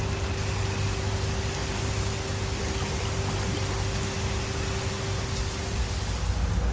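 Steady wash of pool water with a swimmer moving through it, over a low hum and a faint steady tone. The sound drops out for an instant right at the end.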